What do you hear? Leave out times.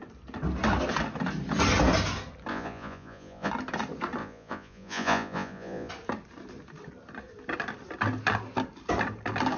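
Two dogs eating from plates on a stone floor: irregular clatter and scraping as they lick and nose the plates, pushing them across the floor.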